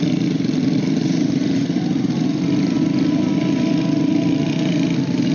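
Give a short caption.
Several small motorcycle engines running at once, their pitch rising and falling as the riders work the throttle, pulling bikes loaded with heavy sacks of rice grain through mud.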